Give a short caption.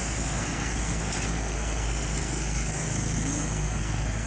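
Diesel engine of a 2013 Komatsu PC78-6 hydraulic excavator running steadily as the machine works, with a few sharp knocks along the way.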